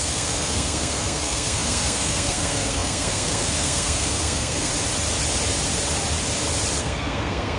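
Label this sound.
spray gun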